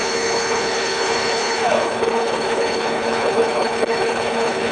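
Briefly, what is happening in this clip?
Linde L12 LAP electric stacker running its lift motor and hydraulic pump as the forks rise, a steady electric whine and hum.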